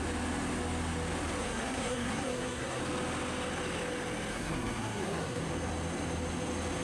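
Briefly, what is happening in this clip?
Class 185 diesel multiple unit with its diesel engines running, a loud steady drone with a low hum and a held mid-pitched tone over train noise.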